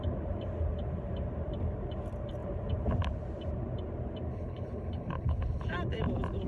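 Steady engine and road rumble inside a moving car, with a turn signal ticking about two and a half times a second through the first half. A single sharp click comes about three seconds in, and a voice hums or murmurs near the end.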